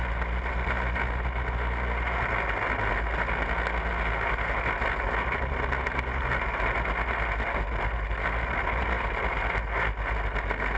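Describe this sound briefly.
Small off-road buggy driving along a dirt trail: a steady motor drone with wind and rolling noise over it, its pitch stepping up and down as the speed changes.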